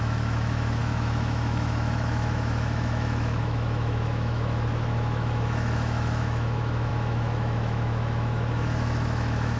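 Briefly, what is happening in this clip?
Fiat Someca 500 tractor engine running during ploughing.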